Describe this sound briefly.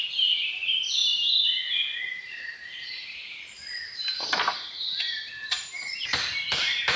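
Songbirds chirping and singing.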